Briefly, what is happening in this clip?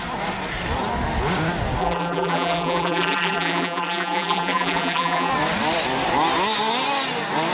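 Several large-scale (1:5) off-road RC buggies with small two-stroke petrol engines revving at once. Their overlapping pitches keep rising and falling as the cars accelerate and brake around the track.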